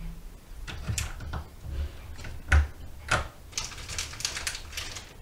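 Clear plastic keycap bags crinkling and loose plastic keycaps clicking as they are handled, in light, irregular rustles and ticks. These are loudest about two and a half seconds in.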